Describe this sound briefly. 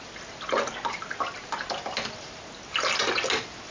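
A watercolour brush being rinsed in a jar of water: three short bouts of splashing and swishing, the last the loudest.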